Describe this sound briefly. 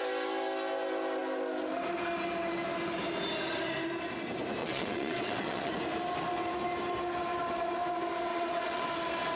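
A CSX double-stack intermodal train led by a single GE Evolution-series (GEVO) locomotive.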